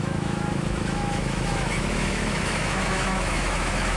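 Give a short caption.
Hino rigid box truck passing close by at low speed.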